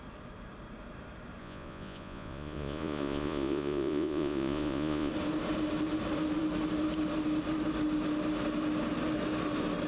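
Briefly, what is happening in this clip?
TGV Duplex double-deck high-speed train approaching and pulling in along the platform.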